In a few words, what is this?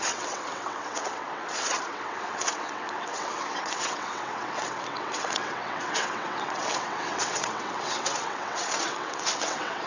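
footsteps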